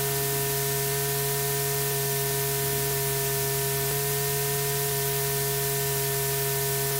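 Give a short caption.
Steady electrical hum with several unchanging tones over a light hiss: the background noise of an old film soundtrack, with no other sound.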